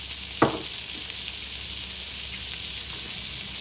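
Diced onions and sweet peppers frying in melted butter in a cast-iron skillet, a steady sizzle throughout, with one sharp knock about half a second in.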